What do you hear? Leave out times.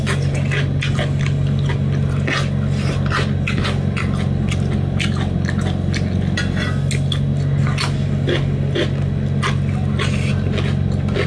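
A person chewing a mouthful of rice and fish curry eaten by hand, with frequent short wet mouth clicks and smacks, over a steady low hum.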